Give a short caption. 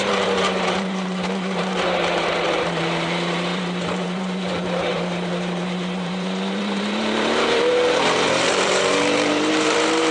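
Turbocharged flat-six engine of a Porsche 996 TurboCup Spezial, heard from inside the cabin, running hard on track.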